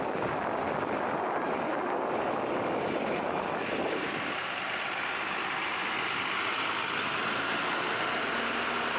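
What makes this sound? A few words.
bus engine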